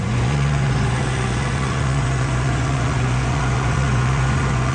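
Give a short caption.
Compact tractor's engine running at a steady speed while the tractor is driven and turned around.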